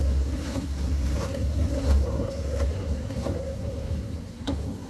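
A vehicle engine running with a steady low rumble that stops about three seconds in, followed by a single sharp click.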